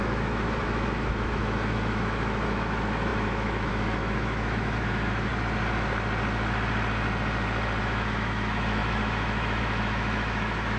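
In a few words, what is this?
tractor engine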